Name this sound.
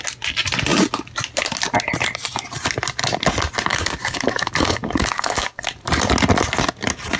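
foil wrapper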